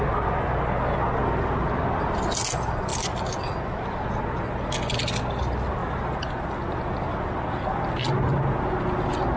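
Climbing gear clinking: carabiners and protection on a climber's harness jingling in short bursts about two and a half seconds in and again around four and a half seconds in, with a last clink near the end, over a steady low background rumble.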